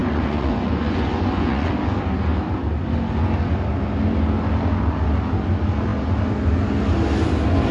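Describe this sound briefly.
A pack of hobby stock race cars running at speed on a dirt oval: several engines at once in a loud, steady drone, their pitch rising and falling as cars pass close by.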